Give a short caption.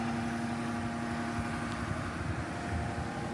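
Backhoe's diesel engine running steadily.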